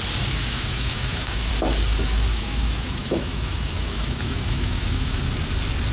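Sliced onions sizzling in hot oil in a non-stick wok as they are stirred with a wooden spatula, with a few light knocks of the spatula against the pan. The sizzle drops suddenly just before the end.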